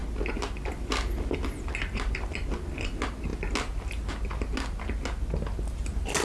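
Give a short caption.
Close-miked biting and chewing of a white-chocolate-coated Magnum ice cream bar: the thin chocolate shell cracks and crunches in many sharp clicks, one after another, with chewing in between.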